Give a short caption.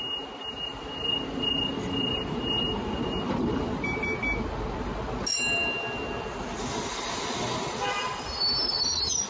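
Sydney Trains double-deck electric train at the platform with its doors closing.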